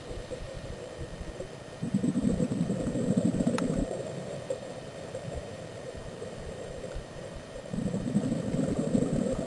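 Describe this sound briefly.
Scuba diver breathing underwater through a regulator.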